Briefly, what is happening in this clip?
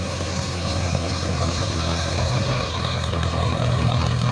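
Mahindra Arjun Novo 605 DI-i tractor's diesel engine running steadily while it pulls a rotavator puddling a flooded paddy field.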